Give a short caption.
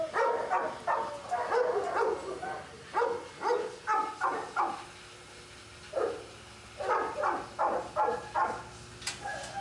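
Boston Terriers barking and yipping in quick clusters of short, high barks.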